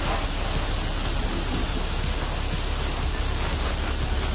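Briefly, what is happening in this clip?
Compressed air hissing in a steady blast from an air blow gun, blowing dust off a plywood floor.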